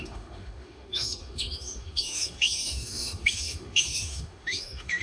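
Young macaques squealing and screaming as they scuffle, a rapid string of shrill, high-pitched screams starting about a second in and fading out after about five seconds.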